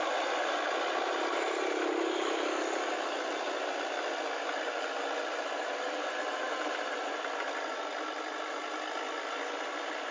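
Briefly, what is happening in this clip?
Tractor on crawler tracks pulling a rotary tiller: the engine runs steadily under load with rattling and clatter from the tracks and tiller. The sound slowly fades as the tractor moves away.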